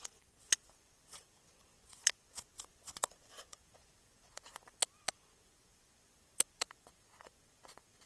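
Scattered sharp clicks and ticks at irregular intervals, about a dozen, over a faint room background.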